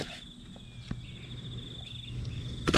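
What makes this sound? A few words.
rustling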